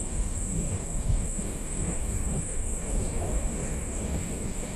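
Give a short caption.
Rural outdoor ambience: a steady high-pitched insect drone, two little clusters of short falling bird chirps, and wind rumbling on the microphone.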